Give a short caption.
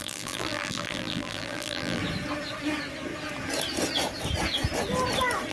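Small birds chirping repeatedly, with scattered scratchy scrapes as fish scales are rubbed off against an upright boti blade. A sharp click.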